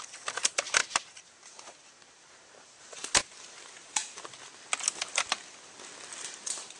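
Airsoft gunfire: sharp clicks and snaps in irregular clusters, with a single louder crack about three seconds in.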